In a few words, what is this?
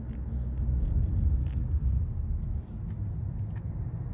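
car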